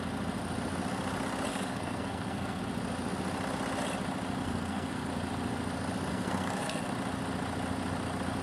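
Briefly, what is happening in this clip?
2013 Detroit DD13 inline-six diesel engine idling steadily.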